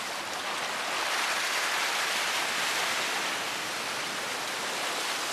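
Sea surf washing over shore rocks: a steady rush of breaking waves that swells about one and a half seconds in.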